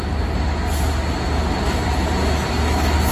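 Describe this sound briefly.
GB Railfreight Class 66 diesel-electric locomotive 66771.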